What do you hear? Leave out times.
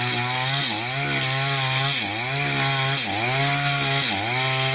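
Chainsaw cutting a fallen johar (Siamese cassia) log. The engine runs without a break under load.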